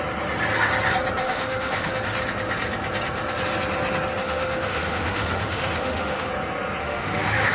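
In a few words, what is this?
spinning machine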